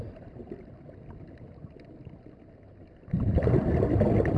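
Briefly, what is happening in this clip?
Scuba diver's breathing recorded underwater.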